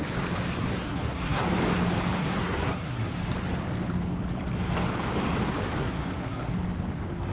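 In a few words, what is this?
waves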